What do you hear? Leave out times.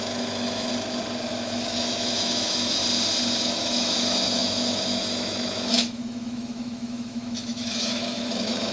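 Wood lathe running with a steady hum while a parting tool cuts into the spinning wooden top to part it off the stock, a high scraping hiss.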